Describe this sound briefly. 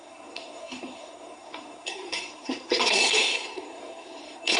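Kitchen handling sounds: scattered taps and clicks and two short rustling scrapes as a filled tortilla wrap goes into a toaster.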